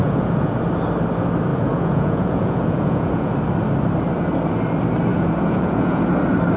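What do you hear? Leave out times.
Road traffic.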